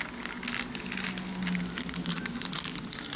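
Light clicks and rustling as a board game's box and packaging are handled, with a louder crinkling rustle near the end.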